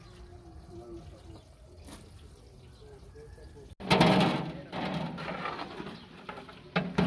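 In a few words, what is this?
voice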